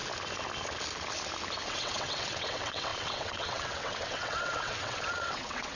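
Birds calling: a quick run of about six short high notes, then three arched notes a little later. Under them, faint crackling and ticking comes from the wood-fired clay stove with a pot of curry simmering on it.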